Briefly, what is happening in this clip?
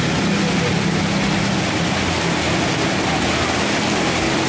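Heavy rain pouring steadily onto a flooded street.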